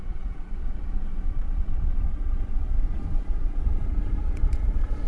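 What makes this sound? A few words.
bicycle ride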